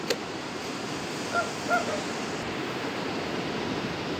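Steady wash of surf on a beach, with one sharp knock shortly after the start and a few short, high calls around two seconds in and again at the end.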